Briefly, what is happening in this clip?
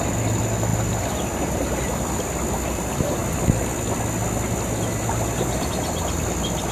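Steady background noise of aquarium filtration: water trickling over a low hum, with a faint high whine and a couple of soft clicks.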